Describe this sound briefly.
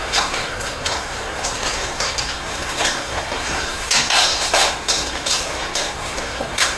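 Spoons and chopsticks clicking and tapping against black baru bowls as a row of people eat a silent formal Buddhist meal: scattered, irregular light clicks.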